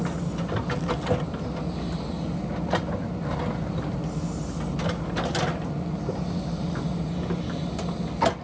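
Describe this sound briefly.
JCB backhoe loader's diesel engine running steadily under load while the backhoe bucket digs and scrapes through rocky soil, with sharp knocks and clatters of stone and steel now and then.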